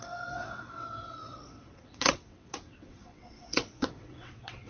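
Sharp crackles and clicks of a dry areca palm leaf sheath being folded and pinned with a thin stick: one loud crack about two seconds in, then a few smaller ones. A rooster crows faintly in the first second and a half.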